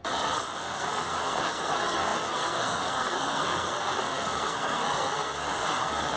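Heavy rain pouring onto a flooded street with fast floodwater rushing, a loud, steady hiss that starts abruptly a moment in.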